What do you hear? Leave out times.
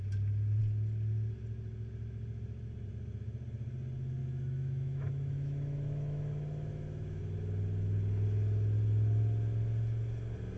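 Tow vehicle's engine running under the load of a boat trailer.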